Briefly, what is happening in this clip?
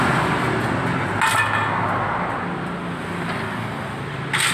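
Small CVT pulley bearings scrubbed with a brush in a metal bowl of cleaning liquid: repeated swishing brush strokes that swell and fade, with a few sharp metallic clinks of the bearings against the bowl.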